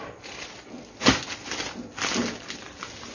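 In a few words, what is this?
plastic wrap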